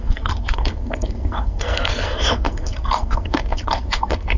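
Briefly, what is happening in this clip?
Biting, crunching and chewing of a chocolate-coated ice cream bar with nuts in its crisp shell.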